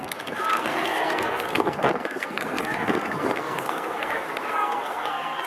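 Distant shouts and calls from rugby players and spectators across an open pitch, heard as short faint voice fragments over a steady outdoor noise, with scattered light knocks.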